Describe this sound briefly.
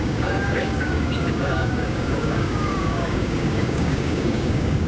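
Inside a NABI 40-foot transit bus under way: its engine running with road rumble, the engine note rising and falling as the bus drives.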